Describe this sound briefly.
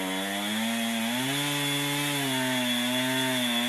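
Chainsaw running under load while cutting into an oak tree.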